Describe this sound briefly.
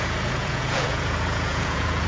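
A MINI Cooper S's 2.0-litre petrol four-cylinder engine idling, a steady low hum.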